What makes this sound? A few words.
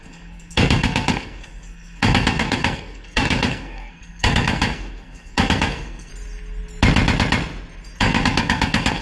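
machine gun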